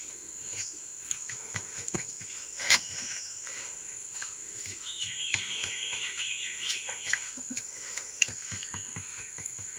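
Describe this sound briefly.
Fingers squishing and kneading a thick wet paste in a bowl: faint, irregular squelches and small clicks.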